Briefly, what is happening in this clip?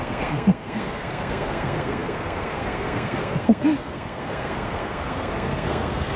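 Sea waves washing against a rocky shore, a steady rushing noise.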